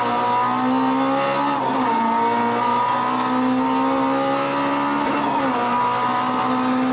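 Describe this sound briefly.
Rally car engine heard from inside the cabin, pulling hard through the gears.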